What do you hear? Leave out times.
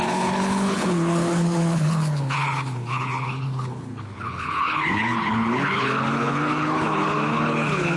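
Lada 2107 rally car's engine revving up and down as it drifts sideways round tight turns, with tyre squeal through the slides.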